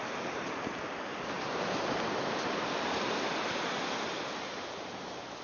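Small waves washing onto a sandy beach, with wind; the wash swells about two seconds in and eases off toward the end.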